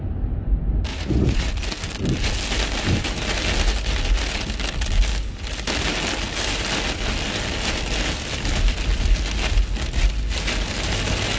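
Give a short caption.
Car driving, heard from inside the cabin: a steady low rumble of road and engine noise.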